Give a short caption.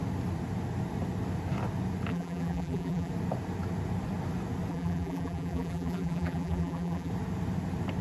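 Steady low hum from the stove with a few faint pops from a lidded pan of chopped bitter melon cooking on a gas burner.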